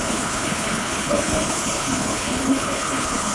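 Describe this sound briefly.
Boeing 777-300ER's GE90 turbofan engines at taxi idle: a steady jet rumble and hiss, with a faint thin whine coming in late.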